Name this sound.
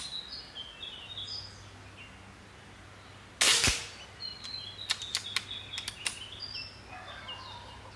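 air rifle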